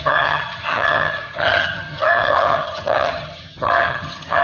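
A dog barking over and over at a steady pace, about seven barks in a little under five seconds.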